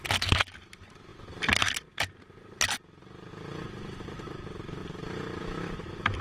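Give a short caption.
Dirt bike engine revving up and down as the bike works slowly along a rough, brushy trail. Many sharp knocks, clatters and scrapes break in throughout.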